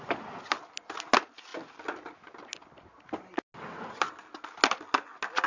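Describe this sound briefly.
Skateboards on asphalt and a wooden kicker ramp: repeated sharp clacks and slaps as decks and wheels hit the ground and the ramp, with wheels rolling between them as skaters ride off the ramp and fall.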